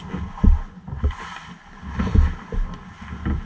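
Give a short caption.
Rustling of a nylon jacket and bedding, with irregular dull low knocks, as a person shifts about in a sailboat's cabin berth and pulls on a foul-weather jacket.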